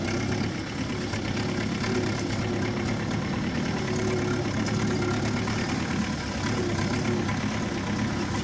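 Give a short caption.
Belarus 820 tractor's four-cylinder diesel engine running steadily at low speed while hauling a heavily loaded cassava trailer.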